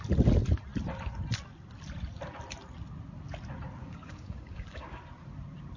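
Hands splashing and sloshing in shallow muddy water, a few louder splashes in the first second and a half, then quieter dabbling and trickling.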